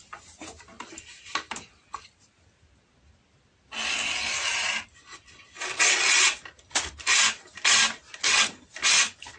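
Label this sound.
leather edge beveler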